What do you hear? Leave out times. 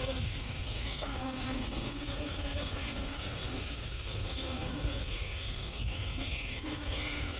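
A steady, high-pitched chorus of insects buzzing in a summer forest.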